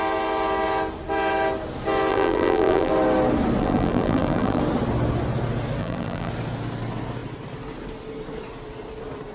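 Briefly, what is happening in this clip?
Diesel F-unit locomotive's air horn sounding a long, long, short, long pattern, the grade-crossing signal, as the train approaches.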